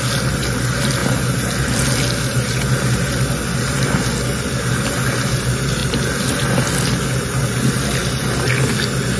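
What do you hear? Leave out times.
Hands working shampoo lather through long wet hair, a soft squishing over a steady low hum.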